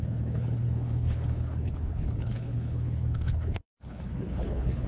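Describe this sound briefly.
A low, steady engine hum with wind buffeting the microphone, over open water.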